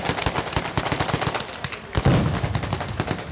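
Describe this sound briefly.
Batteria sanseverese: long chains of firecrackers laid on the ground going off in a dense, unbroken rattle of rapid bangs.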